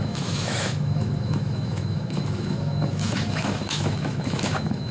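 Hands handling a cardboard box wrapped in bubble wrap: soft rustling of plastic and a few sharp clicks and taps, the sharpest about four seconds in.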